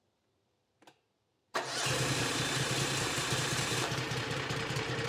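Loncin two-cylinder engine on a homemade skid steer starting for the first time. A faint click, then it catches at once about one and a half seconds in and runs steadily, with the sound easing a little about two seconds later.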